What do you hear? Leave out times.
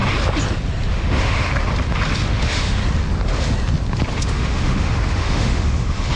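Wind rushing over a GoPro microphone as a mountain bike descends a wet downhill track at speed, with irregular knocks and rattles from the bike over rough ground.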